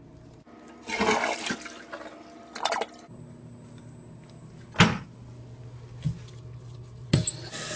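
Water hissing steadily into a toilet tank through a newly fitted float-cup fill valve once the supply stop valve is opened, starting about seven and a half seconds in and cutting off suddenly. Before that come a few short wet handling noises and sharp knocks as the valve is fitted.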